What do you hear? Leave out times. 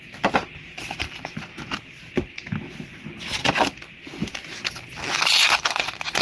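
Foil booster pack wrapper crinkling and tearing, mixed with the flick and rustle of trading cards being sorted, in scattered bursts.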